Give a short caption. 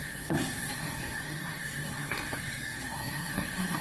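Knife blade slicing through pepperoni and tapping down on a plastic cutting board.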